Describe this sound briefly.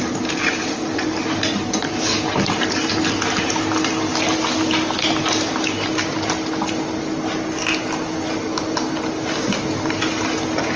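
Young macaques eating jackfruit: faint scattered clicks and smacks of handling and chewing the fruit over a steady low hum.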